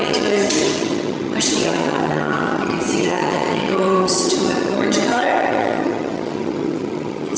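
A woman speaking in a steady explanatory narration.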